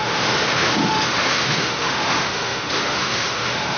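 Blower fan of an inflatable T-Rex costume running with a steady whoosh and a faint thin whine, while the costume's thin nylon fabric rustles as it is pulled on.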